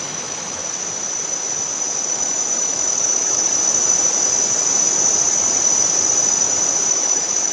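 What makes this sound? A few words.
stream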